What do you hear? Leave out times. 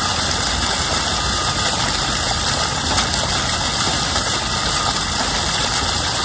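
Fountain water splashing down into its basin in a steady, unbroken rush.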